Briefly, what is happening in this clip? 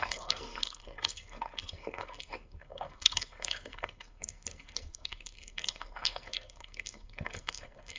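Close-miked open-mouthed eating of macaroni and cheese by the handful: many small wet clicks, smacks and chewing sounds.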